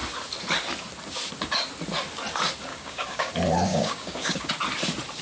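Dogs play-wrestling, a puppy with border collies: panting and scuffling of paws and bodies, with one short low growl about three and a half seconds in.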